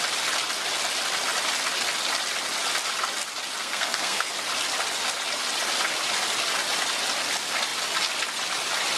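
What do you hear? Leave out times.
Steady rain falling, an even hiss of drops striking the ground and puddles.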